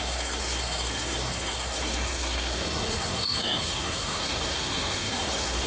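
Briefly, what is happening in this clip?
Backyard ambience: a steady high insect trill with a few short, high bird chirps on top.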